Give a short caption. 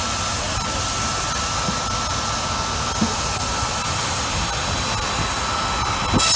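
Steam-powered Charles Powis & Co. saw bench running, its large circular blade spinning with a steady rush and a faint whine.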